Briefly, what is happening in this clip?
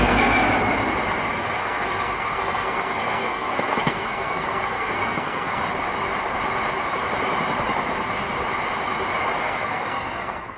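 Class 60 diesel locomotive passing close under power.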